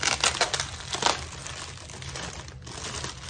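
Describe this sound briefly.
Clear plastic bags crinkling and crackling in irregular bursts as they are handled and pulled open.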